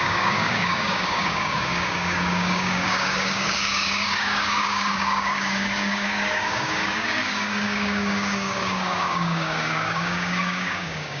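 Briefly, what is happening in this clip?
Car engine held at high revs while its tyres squeal and skid on tarmac, as a small hatchback slides around in a car park.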